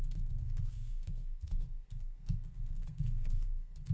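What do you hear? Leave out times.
Typing on a computer keyboard: quick runs of keystrokes.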